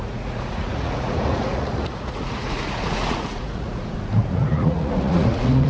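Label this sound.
ocean waves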